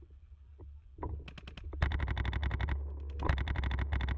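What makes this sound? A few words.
paintball marker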